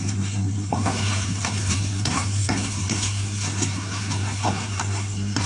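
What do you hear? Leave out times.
Beaten eggs sizzling in hot oil in a nonstick frying pan while a wooden spatula stirs and scrapes them, with irregular light clicks and taps of the spatula on the pan. A steady low hum runs underneath.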